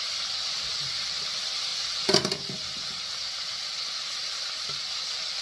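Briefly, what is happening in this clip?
Flour-coated chicken livers deep-frying in hot oil in a cast-iron Dutch oven, a steady sizzle.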